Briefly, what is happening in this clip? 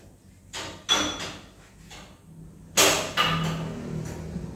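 Dishes being washed at a kitchen sink: a few sharp clatters of crockery.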